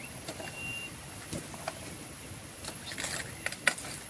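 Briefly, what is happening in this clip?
A knife cutting a raw whole chicken into pieces: scattered short, sharp clicks and snaps as the blade goes through the joints, with soft rustling of the meat being handled, over a faint steady high hiss.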